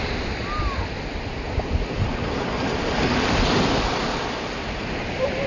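Small waves breaking and washing up a sandy beach, with wind buffeting the microphone. The surf swells up about three and a half seconds in, then eases off.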